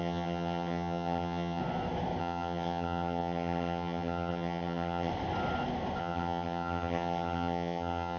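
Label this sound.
crane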